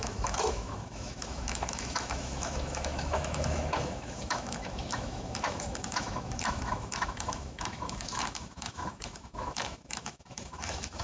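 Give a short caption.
Low rumble of a vehicle driving slowly, heard from inside the cabin, with scattered clicks and knocks.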